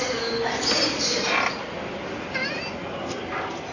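Indistinct voices in the first second and a half, then a short, high squeak that bends in pitch about two and a half seconds in.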